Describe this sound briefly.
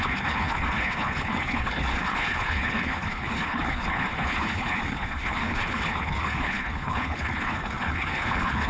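Steady wind rush on a GoPro's microphone at road-cycling speed.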